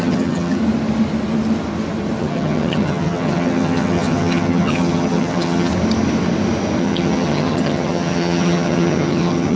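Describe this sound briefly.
A steady low hum from a running motor, with a few faint clicks over it.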